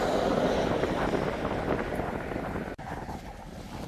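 Rushing wind noise on the microphone, fading gradually, broken by an abrupt cut about three seconds in, after which it continues more quietly.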